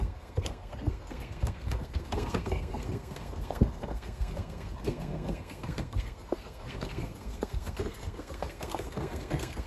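Puppies' paws and claws tapping and scuffling on wooden deck boards as they romp and play, an irregular patter of small clicks and knocks.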